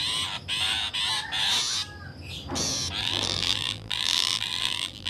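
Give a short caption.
Long-tailed shrike (pentet) calls played as a trapping lure: harsh, rapid chattering in many short bursts with brief gaps.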